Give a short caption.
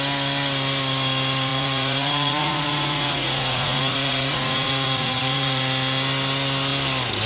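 Stihl chainsaw cross-cutting a log.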